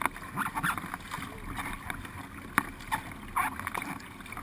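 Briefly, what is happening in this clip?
Paddle strokes and water splashing against a racing kayak's bow, with a steady rush of water along the hull and irregular sharp splashes and drips.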